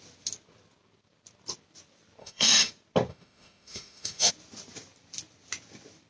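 Eating close to the microphone: scattered small mouth clicks and chewing smacks, with light clinks of a utensil on a bowl. One louder, short, noisy sound comes about two and a half seconds in.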